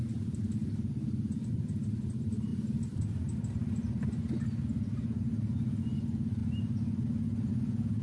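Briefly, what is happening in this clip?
A small engine running steadily with a low, even drone, and three faint sharp clicks over it.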